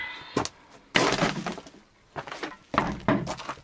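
Clinking and crunching of loose debris in a stone cellar. There are several sharp knocks, with a longer crunch about a second in and another near the end.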